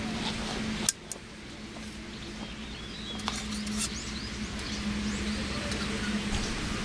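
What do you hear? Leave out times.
Wind rumbling on the microphone under a steady low hum.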